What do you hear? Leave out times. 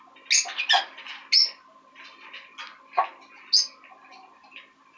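Pet lovebirds calling.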